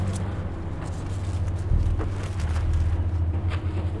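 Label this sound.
ambient rumble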